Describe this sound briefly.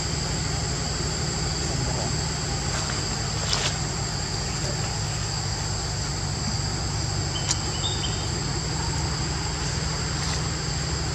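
A steady chorus of insects in the forest, a continuous high buzzing at two unbroken pitches.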